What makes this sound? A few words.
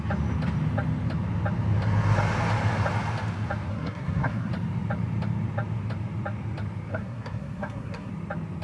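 truck engine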